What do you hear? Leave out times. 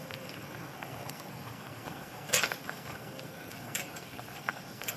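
Soup simmering in a stainless steel pot with a steady low hiss, while a steel ladle knocks and clinks against the pot and vegetable pieces are dropped in.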